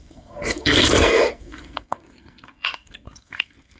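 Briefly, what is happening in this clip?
Close-miked chewing of kimchi stew with rice and ramen noodles, wet mouth sounds and small clicks, with a few louder slurps and spoon-on-bowl clinks.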